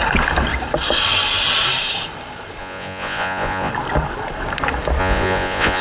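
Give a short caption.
Scuba diver breathing through a regulator, heard underwater and muffled by the camera housing.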